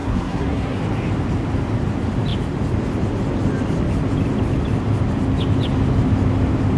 birds, Sound of the waves, The weather is very hot
Zoom H2n MS +XY